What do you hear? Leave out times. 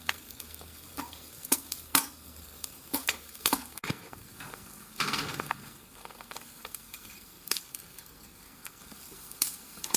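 Food sizzling as it fries: a steady hiss broken by scattered sharp clicks and knocks of stirring.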